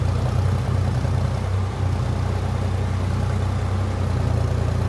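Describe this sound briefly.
Sonalika Sikandar tractor's diesel engine running steadily while it pulls a rotavator through a flooded paddy field.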